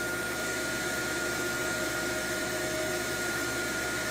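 Steady fan hum with a faint, constant high whine, as of the switched-on MIG welder's cooling fan running.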